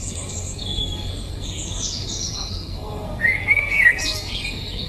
Atlantic Pond, Ballintemple, Cork, Ireland - Dawn Chorus w/ Prominent Blackbird
Recorder placed on a tiny tripod in the grass facing east. Cloudy with very little wind, before dawn. I attempted to catch the reverb from the clearing in the trees. I like how prominent the blackbird ended up to the right of the stereo.
Munster, Ireland, 3 May